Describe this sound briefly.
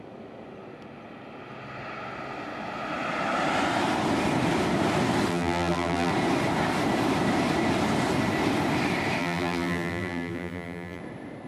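Series 500 Shinkansen bullet train running past.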